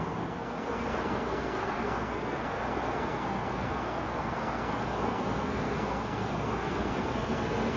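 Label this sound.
fire engine siren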